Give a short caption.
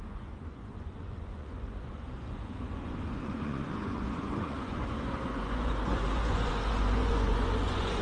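A car passing close by.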